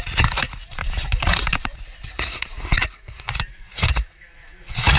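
Handling noise on the camera's microphone: irregular rustling, scraping and bumping in uneven bursts as the camera is moved around.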